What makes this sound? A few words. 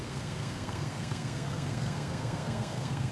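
traffic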